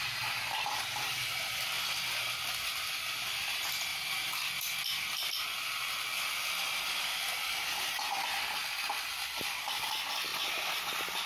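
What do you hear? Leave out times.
Battery-powered Tomy Thomas toy train's small electric motor and gearbox whirring steadily as it runs along plastic track, with frequent sharp clicks and clacks of plastic parts.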